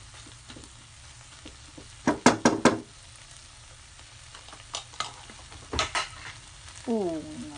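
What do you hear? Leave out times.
Wooden spatula stirring and scraping a tuna, onion and chili mixture in a nonstick frying pan over a steady low sizzle.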